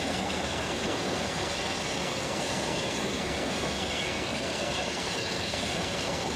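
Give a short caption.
Loaded freight cars rolling past at close range: steady clatter of steel wheels over the rail joints, with thin high wheel squeal now and then.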